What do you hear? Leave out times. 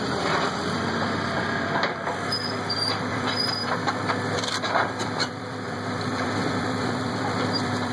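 Hydraulic excavator's diesel engine running steadily.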